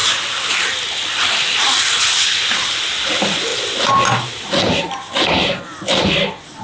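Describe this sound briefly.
Beef cubes sizzling as they are stirred in a large cast-iron pan.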